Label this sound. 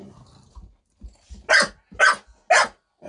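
dog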